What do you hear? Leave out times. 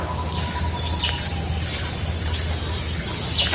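Tropical forest ambience: a steady high-pitched drone of insects, with a bird repeating short falling notes and fast trills in several bouts.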